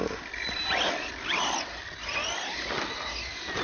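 Remote-control cars running over a pump track, their motors whining up and down in pitch with repeated throttle bursts, about once a second, over a steady rolling hiss.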